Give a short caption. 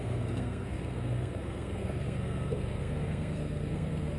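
1993 Ford F-250's 7.3-litre IDI diesel V8 idling.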